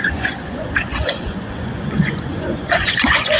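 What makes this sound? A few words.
water splashing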